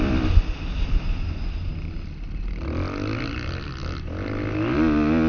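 Off-road motorcycle engine heard from the rider's helmet, revving high, dropping about half a second in, then pulling up through the revs again twice as the bike accelerates across the grass, over a constant low rumble.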